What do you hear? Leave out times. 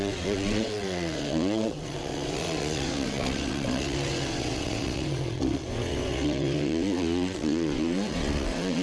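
125cc two-stroke motocross bike ridden hard.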